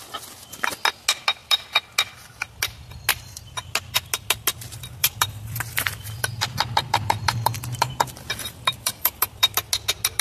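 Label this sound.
tapping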